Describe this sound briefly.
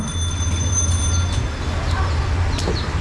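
Butcher's cleaver chopping goat meat on a wooden log block.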